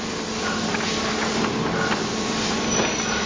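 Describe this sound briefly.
Steady factory machinery din with a constant hum, mixed with the light clatter of hard plastic parts being handled.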